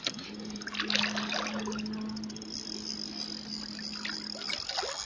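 Water sloshing and trickling at the surface as a hooked wels catfish swirls close to the boat, in scattered small splashes, with a low steady hum through the middle.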